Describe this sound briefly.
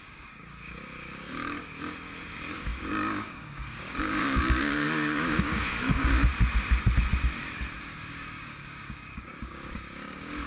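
Suzuki RM-Z450 four-stroke single-cylinder motocross engine heard from a helmet camera, opening up in three long bursts of throttle and easing off between them. Wind buffets the microphone and thumps come through as the bike runs over a rough dirt track.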